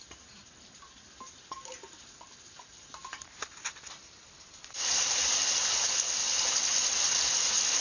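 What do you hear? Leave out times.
Hail and heavy rain pouring down onto a tiled roof.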